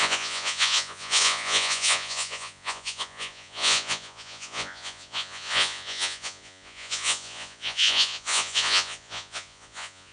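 Plastic wrapping and card sleeves crinkling and tearing in irregular bursts as a pack of trading cards is opened, with sleeved cards being handled.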